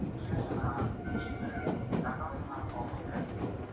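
Electric commuter train of the Iyo Railway Takahama Line running, heard from inside the cab: a steady rumble with a few clicks from the wheels over the track.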